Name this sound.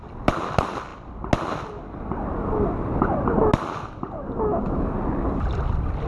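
shotgun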